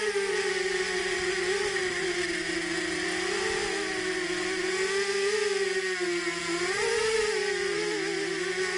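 Brushless motors and propellers of an RMRC Mudskipper 250 FPV quadcopter, heard from its onboard camera: a steady whine whose pitch wavers up and down with the throttle while it hovers, rising about seven seconds in as it flies off.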